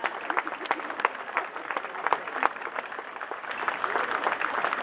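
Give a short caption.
Audience applauding, with crowd voices mixed in.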